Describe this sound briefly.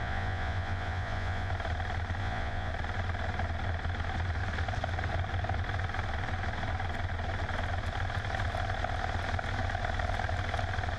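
Mil Mi-24 attack helicopter's turboshaft engines and rotor running in flight: a steady, unbroken deep drone with a hum above it.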